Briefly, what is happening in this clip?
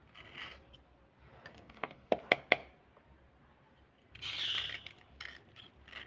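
Slate pencil being rubbed and scraped by fingers and thumbnail in short, dry, gritty strokes as the powdery coating is cleaned off.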